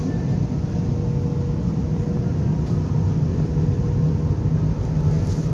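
Steady low hum and hiss of a large store's background noise, with a faint steady tone.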